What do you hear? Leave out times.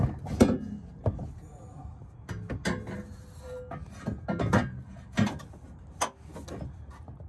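A steel Draw-Tite tow hitch knocking and clinking against the car's underbody as it is handled and worked into place, with irregular metal knocks, a few of them sharp and loud.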